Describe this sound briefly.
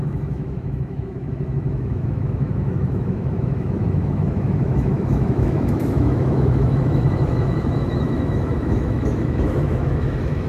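MTU-engined Alsthom diesel-electric locomotive pulling a local passenger train into a station: a steady diesel drone that grows louder as it comes up, with the wheels running over the rails.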